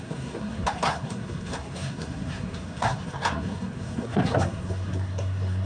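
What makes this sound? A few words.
metal clanks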